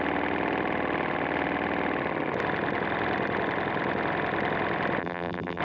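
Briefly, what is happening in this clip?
Hand-guided embroidery machine running steadily at speed, its needle stitching gold thread into fabric held in a hoop.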